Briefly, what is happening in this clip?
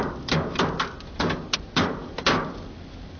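Hailstones striking the car's roof and windscreen, heard from inside the cabin.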